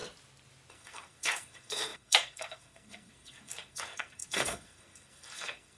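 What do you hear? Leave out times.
Scattered sharp plastic clicks and knocks as a Black & Decker 20-volt lithium-ion battery pack is handled and slotted into its charger.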